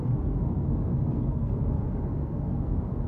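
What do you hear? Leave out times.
Steady low road and engine noise heard from inside a moving car.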